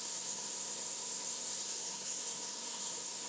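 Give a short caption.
Gravity-feed airbrush spraying paint: a steady hiss of air and paint that holds level throughout, with a faint steady hum underneath.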